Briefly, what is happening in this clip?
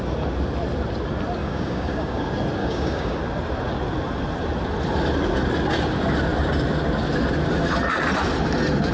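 Manchester Metrolink tram, a Bombardier M5000, rolling past on street track at close range.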